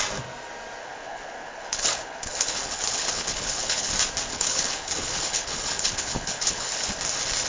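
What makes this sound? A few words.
welding arc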